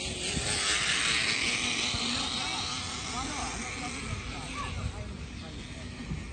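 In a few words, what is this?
rushing noise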